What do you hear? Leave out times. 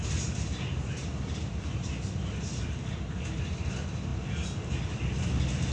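Volvo B7RLE bus in motion, heard from inside the cabin: its rear-mounted six-cylinder diesel engine runs with a steady low drone over road noise, its pitch rising and falling gently as the bus speeds up and slows.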